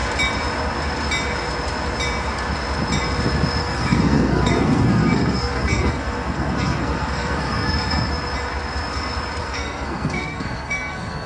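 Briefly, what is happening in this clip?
Diesel freight locomotive led by a CSX SD40-2 rolling by, its bell ringing in steady repeated strokes over the engine's running and the rumble of the train.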